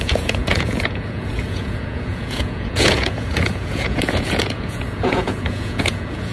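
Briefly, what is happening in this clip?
Cotton t-shirts being pulled apart and handled.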